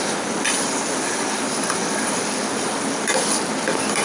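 Ridge gourd pieces sizzling in a steel pan as they are stirred with a spoon, with a few scattered clicks of the spoon against the pan. The stirring fries the just-added sambar and turmeric powder until its raw smell cooks off.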